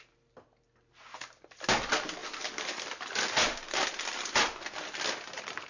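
Plastic bag of frozen berries crinkling and crackling loudly as it is handled close up, starting about two seconds in and lasting nearly four seconds.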